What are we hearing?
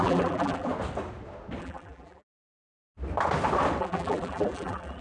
Bowling: Here we have the sounds of a bowling ball hitting the pins in a bowling alley. Not only do you hear the loud crash when contact is being made by the ball but you also hear the pins scatter. There are different variations of the ball hitting the pins to accommodate the user's preferences. They vary in tempo and amplitude. Recorded with the Zoom H6, Rode NTG. Great to add some fun to a soundscape.